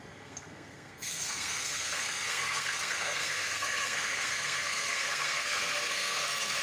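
Steady hissing noise, like rushing water, that starts abruptly about half a second in after a few faint clicks and holds evenly.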